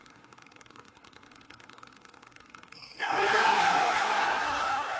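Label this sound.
drumsticks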